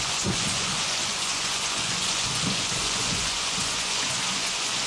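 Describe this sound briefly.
Steady heavy rain with thunder.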